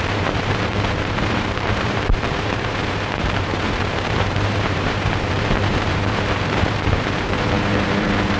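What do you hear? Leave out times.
Steady hiss and low hum of an old optical film soundtrack.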